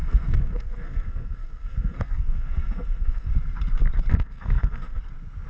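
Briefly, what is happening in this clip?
Mountain bike descending a rough dirt singletrack, heard from a camera on the rider: steady low wind rumble on the microphone, tyres rolling over dirt, and the bike rattling and knocking over bumps.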